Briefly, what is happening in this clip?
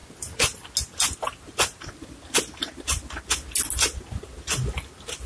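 Close-miked chewing of a pulled pork sandwich on soft bread: wet mouth clicks and smacks throughout.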